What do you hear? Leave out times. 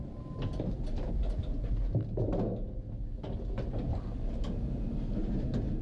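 Hotel elevator ride and rolling luggage: a steady low rumble scattered with many small clicks and knocks.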